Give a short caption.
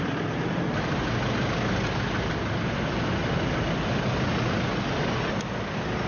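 Road traffic noise from a convoy of cars and SUVs driving past, loud and steady.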